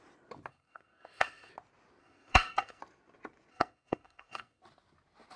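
Hard plastic parts of a Hasbro Endor Bunker playset clicking and knocking together as they are fitted and pressed into place: a scatter of sharp clicks, the loudest about two and a half seconds in.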